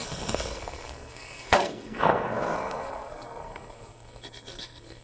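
A shotgun fired once about one and a half seconds in, a sharp crack followed about half a second later by a second, duller report.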